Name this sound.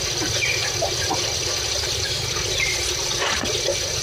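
cloth rubbing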